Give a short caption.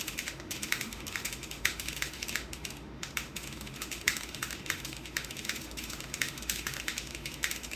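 Steady, fast typing on a JJW Moment mechanical keyboard: stock, unlubed MX clear-top red linear switches in a half-gasket-mounted case with a polypropylene plate and no dampening, under GMK Tuzi keycaps, giving a dense stream of key clacks. The owner blames the unmodded switches for a sound he dislikes.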